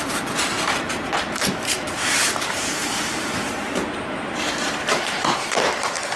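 Box cutter slicing along the white paper tape that wraps a cardboard package, with paper and cardboard rustling and rubbing under the hands. A few sharp knocks come about five seconds in.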